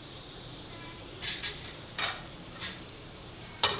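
Sliced onions frying in hot oil in a pan, a steady sizzle as they brown. A metal slotted spatula stirs them, scraping against the pan several times in the second half, loudest near the end.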